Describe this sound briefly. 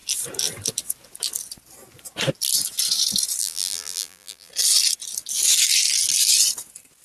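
A pack of cigarettes being opened by hand: plastic wrapping and paper tearing and crinkling in several short bursts, with small clicks and taps between them.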